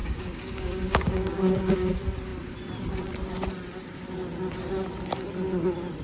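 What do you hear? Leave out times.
Yellowjacket wasps buzzing at the entrance of their paper nest: a steady hum of wingbeats that wavers in pitch and loudness as the wasps move about.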